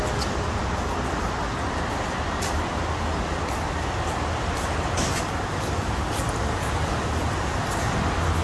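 Garbage truck's diesel engine running steadily nearby, a low, even rumble.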